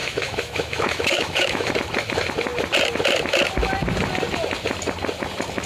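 Airsoft rifles firing: a fast, continuous run of sharp snapping shots, with several louder close shots near the start, about a second in and around three seconds in.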